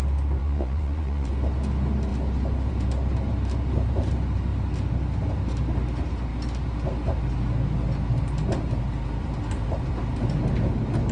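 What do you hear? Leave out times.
Interior sound of a Bombardier AGC bi-mode railcar (TER B 82500 series) under way on diesel power. A steady low engine rumble is heard, with scattered light clicks from the wheels on the track.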